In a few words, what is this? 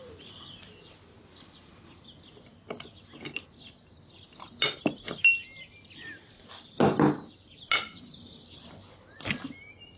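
rural ambience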